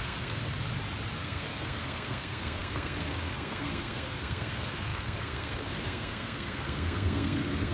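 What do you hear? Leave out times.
Steady heavy rain hissing, with sharp ticks of single drops close by. Low rolls of thunder swell and fade several times.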